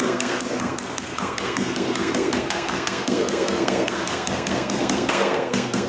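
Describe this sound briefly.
Wooden mallet tapping rapidly on the plastic frame of a small pet door, driving its pins through a window screen.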